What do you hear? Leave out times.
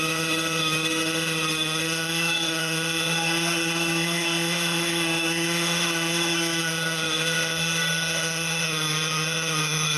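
Miller 2500 electric grain mill running and grinding rye into whole-grain flour: a steady high-pitched motor whine with many overtones.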